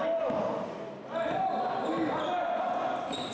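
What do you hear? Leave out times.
Basketball game in a large sports hall: the ball bouncing on the wooden court in repeated thuds, with players' voices calling out, all echoing off the hall walls.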